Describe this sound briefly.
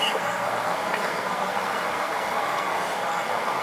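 Steady, faint background noise with no distinct events.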